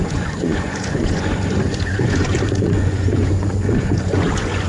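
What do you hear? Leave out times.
Water lapping and slapping against a kayak hull, with many small irregular ticks and light wind on the microphone over a steady low hum.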